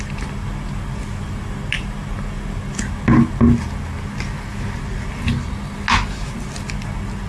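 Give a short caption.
Eating sounds: a metal spoon clicking against a clear plastic cup of ice cream, with soft mouth clicks.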